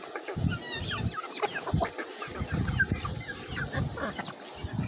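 A flock of chickens, mixed with guinea fowl and peahens, clucking and chirping busily at close range while they peck at feed, many short calls overlapping, with irregular low thuds underneath.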